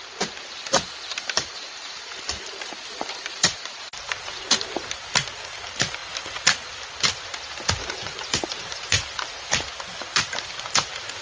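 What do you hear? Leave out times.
Steady chopping.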